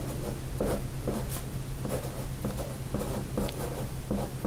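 Felt-tip marker writing on paper: faint, short scratchy strokes as letters are drawn.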